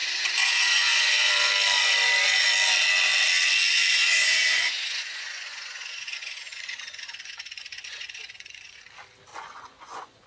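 Handheld angle grinder running against the work with a high, steady whine for about five seconds, then switched off, its pitch falling as the disc spins down. Two small knocks follow near the end.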